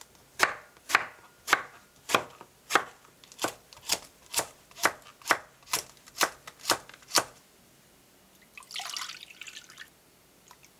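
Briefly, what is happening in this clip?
Kitchen knife chopping eggplant into chunks on a wooden cutting board.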